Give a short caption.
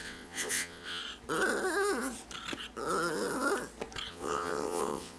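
Schipperke dog 'talking': a series of about seven drawn-out vocal sounds from the dog, each wavering up and down in pitch, with short pauses between them.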